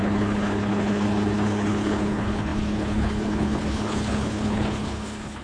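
A small boat's motor running at a steady pitch while the boat is underway, with wind and water rushing past. It fades out near the end.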